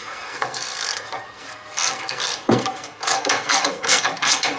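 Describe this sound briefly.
Socket wrench on a suspension stabilizer link nut.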